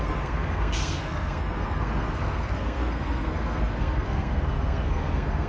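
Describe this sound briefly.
Steady road traffic on a multi-lane highway: a continuous rumble of cars, vans, trucks and buses passing.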